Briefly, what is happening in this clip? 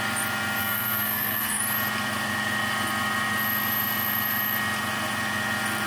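Home-built CNC lathe machining brass bar, with a steady motor whine over a low hum.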